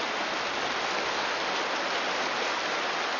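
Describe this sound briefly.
River running high and fast with spring snowmelt runoff: a steady rushing of water.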